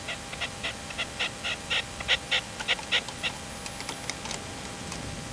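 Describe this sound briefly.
Red-legged partridge calling.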